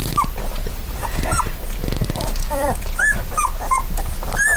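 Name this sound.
puppy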